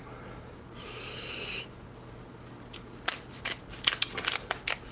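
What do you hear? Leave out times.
Kitchen scissors cutting through the shell of a cooked king crab leg.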